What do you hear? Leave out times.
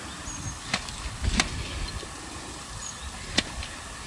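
Open-field ambience: a low, uneven rumble with faint short high chirps now and then and about five sharp clicks spread through it.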